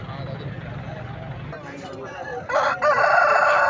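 A rooster crows: one long, loud call that starts about three seconds in and is still going at the end.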